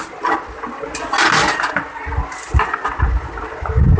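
Handling noise of insulated electrical wires and a plastic circuit breaker being picked up and moved about: a few light clicks and knocks, with soft low bumps near the end.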